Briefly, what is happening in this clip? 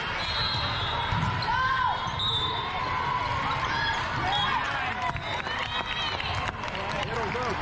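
Busy hall full of volleyball courts: steady chatter of many voices, volleyballs being hit and bouncing on the hard floor, shoe squeaks, and several short referee whistle blasts from nearby courts.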